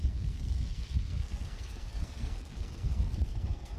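Sidecar motorcycle engine running with a low, uneven rumble as the bike rides past on a muddy dirt road, with wind buffeting the microphone.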